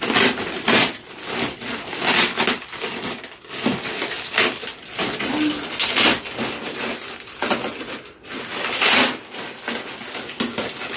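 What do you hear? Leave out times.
Clear plastic polybag packaging around a new backpack crinkling and rustling as it is handled and pulled open, irregular, with several louder crackles.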